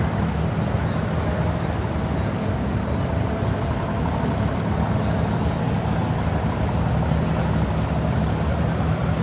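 Steady low engine rumble with an even hum.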